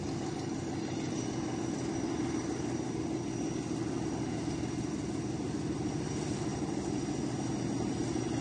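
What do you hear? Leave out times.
Diesel engine of a DF7G-C locomotive working hard as it hauls a heavy aggregate train up a grade.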